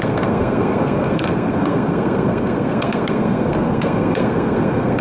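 Snowstorm ambience in a snowy forest: a steady rush of wind, with scattered sharp clicks and creaks at irregular intervals.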